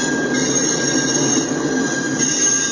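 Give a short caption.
Freight cars rolling past with a steady rumble, their steel wheels squealing in thin high tones on the curving track.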